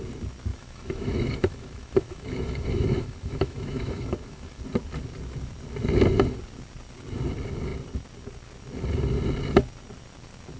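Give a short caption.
Sewer inspection camera head and pushrod being pulled back through a drain pipe.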